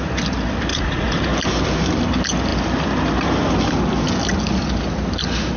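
Chewing a mouthful of breakfast crepe, soft, with a handful of short, sharp wet mouth smacks scattered through it.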